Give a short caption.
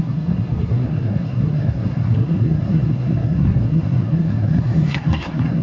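Vehicle running down a wet road, heard from inside the cabin: a steady low engine and road hum, with tyre hiss from the wet pavement.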